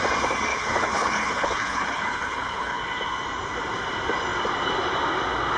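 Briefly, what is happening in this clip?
A passenger train hauled by an SNCB class 28 electric locomotive passing close by at speed: a steady rumble and hiss of the coaches' wheels on the rails.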